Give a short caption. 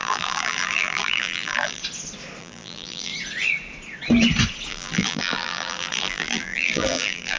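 Chickens clucking and birds chirping, with a few sharp knocks scattered through.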